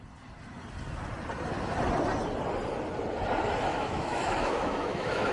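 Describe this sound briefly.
Steam-hauled passenger train passing close by.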